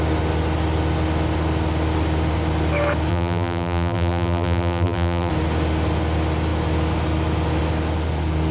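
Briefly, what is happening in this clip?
Light aircraft's piston engine and propeller droning steadily, heard inside the cabin in cruise flight.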